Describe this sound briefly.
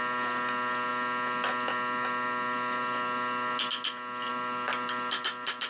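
A steady droning hum made of several held tones.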